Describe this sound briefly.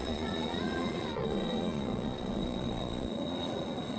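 Kawasaki T-4 jet trainers taxiing, their twin turbofan engines making a steady high-pitched whine.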